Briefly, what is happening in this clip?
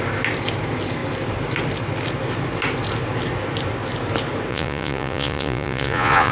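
A metal fork mashing peeled bananas in a bowl: soft squishing and scraping, with frequent small clicks of the tines against the bowl.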